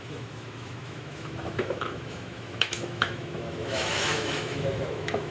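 Small metal parts of a dismantled power steering pump clicking lightly as they are picked up and set down on a board, a handful of separate clicks, with a brief hiss partway through over a steady low hum.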